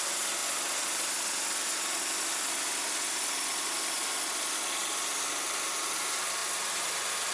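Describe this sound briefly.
Small petrol engine of a portable band sawmill running steadily under load while the band blade is pushed through a squared log, sawing off 2x boards.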